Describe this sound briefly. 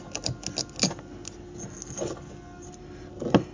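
Small screwdriver picking and scraping old enamelled copper winding wire off a Honda CB250N stator's low-speed ignition coil: irregular light clicks and scratches of metal on the coil, with a faint steady hum underneath.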